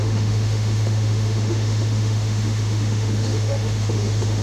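Miniature park train on the move: a steady low engine drone from the small locomotive with a noisy running rumble over it.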